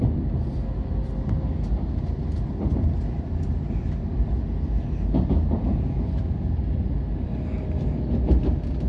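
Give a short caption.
Shinkansen bullet train running, heard from inside the carriage.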